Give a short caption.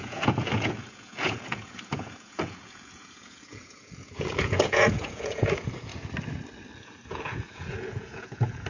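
Wind buffeting the microphone in irregular gusts, with scattered knocks and rattles from stone-coated steel roof panels being handled and set in place.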